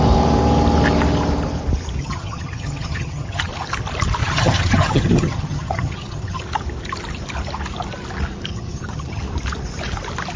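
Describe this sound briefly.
Low steady rumble of ships' engines across the water.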